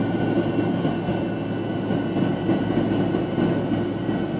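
Cabin noise inside a Fokker 70 airliner: its rear-mounted Rolls-Royce Tay turbofans run steadily, a constant rumble with a thin, even whine on top that neither rises nor falls.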